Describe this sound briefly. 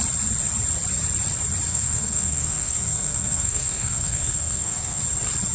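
Steady high-pitched drone of forest insects.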